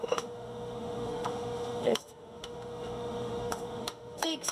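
A metal utensil clinks and scrapes in a ceramic bowl as ice cream is mixed, with a few scattered sharp clinks. A person's voice sounds briefly near the end.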